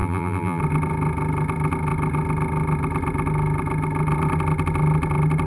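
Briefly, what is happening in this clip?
A 50 cc two-stroke motorcycle engine running at a fairly steady throttle while the bike rides through snow, heard from a camera mounted on the bike, its note holding nearly constant.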